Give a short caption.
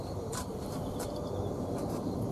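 Steady low outdoor background rumble with faint insect chirring.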